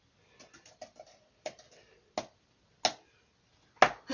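Scattered light taps and clicks of small objects being handled, roughly one every half second, with a louder knock about four seconds in and a short louder scuffling noise at the end.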